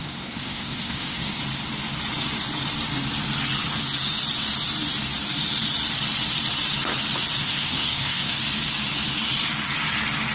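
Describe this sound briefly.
Fruit jam syrup sizzling and bubbling in a stainless steel frying pan with leftover chicken-frying oil.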